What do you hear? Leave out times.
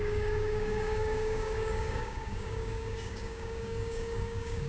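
Inside an ÖBB class 4020 electric multiple unit as it accelerates.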